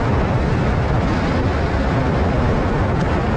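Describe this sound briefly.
Interior of an MSRTC bus cruising at highway speed: steady engine drone with tyre and wind rush.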